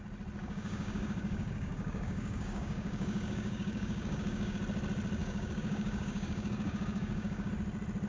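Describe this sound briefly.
Small outboard motor running steadily at low trolling speed.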